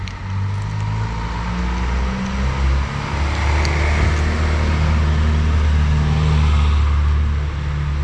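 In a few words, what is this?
car engine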